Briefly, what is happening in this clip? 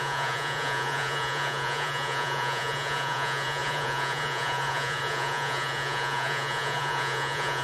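xTool D1 Pro diode laser engraver running an engraving job: a steady whirring hum of fans and airflow, with a couple of constant high whines.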